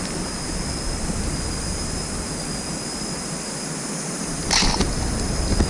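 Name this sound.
slingshot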